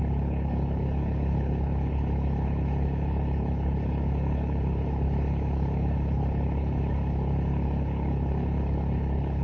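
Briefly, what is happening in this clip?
EENOUR DK3000iSDF multi-fuel inverter generator running at a steady speed with an even, low engine drone.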